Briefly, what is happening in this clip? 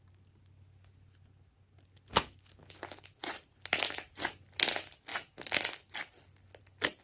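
Hands squeezing and kneading glossy slime, making sticky clicks and pops in clusters with quieter spells between.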